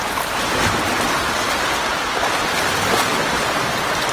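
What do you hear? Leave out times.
Steady splashing and churning of pool water from a swimmer's freestyle arm strokes and flutter kick.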